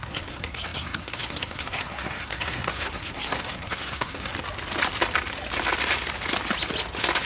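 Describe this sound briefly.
A flock of Muscovy ducklings peeping.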